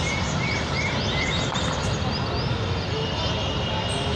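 Several birds chirping, with quick falling calls and short repeated notes, over a steady low background noise. A single sharp click about one and a half seconds in.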